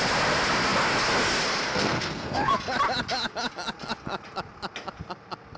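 Sheet-metal awning and its steel frame collapsing: a loud crash and grinding of corrugated metal for about two and a half seconds, then a string of clanks and rattles as the debris settles.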